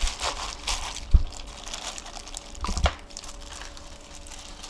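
A plastic-gloved hand tossing and squeezing seasoned raw skate and vegetables in a stainless steel bowl: irregular crinkling of the plastic glove and wet rustling of the dressed vegetables, with two dull knocks, about a second and a half and three seconds in.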